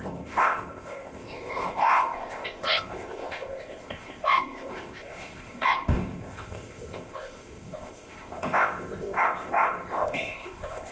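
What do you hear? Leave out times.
Two small shaggy dogs play-fighting.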